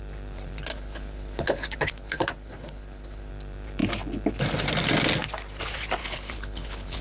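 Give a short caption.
Primex high-speed industrial sewing machine stitching bag fabric in three short runs, each with a steady high whine.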